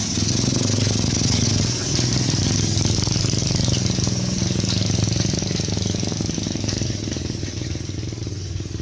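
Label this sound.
vehicle engine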